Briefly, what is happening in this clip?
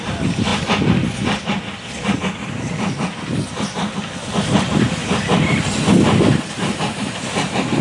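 SNCF 140 C 38 2-8-0 steam locomotive working its train toward the listener, its exhaust beats growing steadily louder.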